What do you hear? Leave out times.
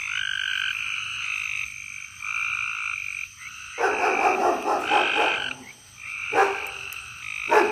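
A chorus of frogs calling on a summer night.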